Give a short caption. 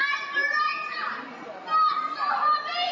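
Children's voices talking and calling out close by, high-pitched and overlapping.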